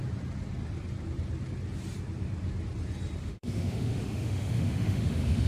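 Ferromex diesel freight locomotive running, heard from its outside walkway. After an abrupt cut about three and a half seconds in, the louder rumble of a loaded double-stack container train rolling past.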